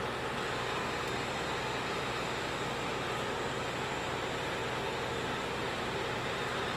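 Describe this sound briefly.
Handheld heat gun running steadily, its fan blowing hot air over freshly sprayed paint to force-dry it.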